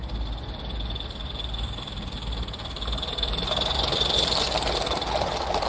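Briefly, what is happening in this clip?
A small live-steam tank locomotive running on a garden railway: the hiss of steam and a fast clicking rattle of wheels over the track and points.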